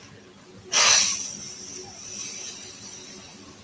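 A person's sharp exhale, a sudden puff of breath into the microphone about a second in that trails off over the next two seconds.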